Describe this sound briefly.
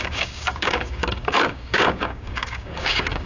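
Hot Wheels blister-pack cards being handled.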